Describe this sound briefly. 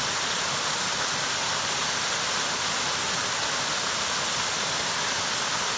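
Small waterfall cascading over rock ledges into a shallow pool: a steady, even rush of falling water.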